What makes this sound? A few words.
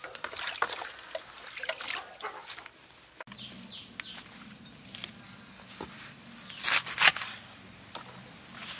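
dripping water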